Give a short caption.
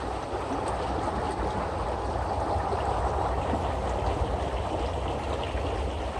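Small creek water running steadily.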